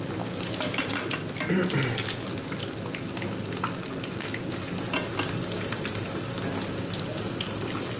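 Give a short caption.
Breaded turkey breast pieces shallow-frying in hot oil in a pan: steady sizzling with many small crackles and spits of oil.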